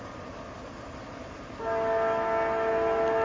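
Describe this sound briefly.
Approaching CSX diesel freight locomotive running with a steady rumble.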